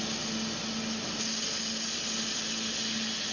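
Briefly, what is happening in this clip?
Robotic laser welding cell at work, with a steady mechanical hum and a pulsing low tone.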